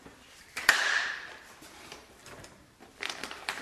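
Packing materials being handled on a table: a sudden loud rustle of paper and cardboard about half a second in, then plastic wrapping crinkling with a few light knocks near the end as the wrapped painting is lifted.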